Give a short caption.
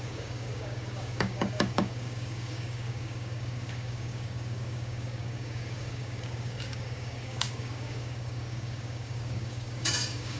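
Milkshake spindle mixer running, its motor tone wavering as it blends.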